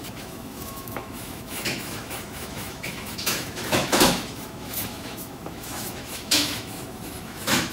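A wax crayon rubbing back and forth on paper, faint scratchy coloring strokes, with a few soft knocks, the loudest about four seconds in.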